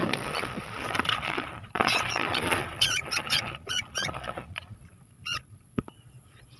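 Field rats caught in wire cage traps give a run of sharp, wavering squeaks as the cages are handled, after a couple of seconds of dry rice stubble rustling. A single knock of a wire cage comes near the end.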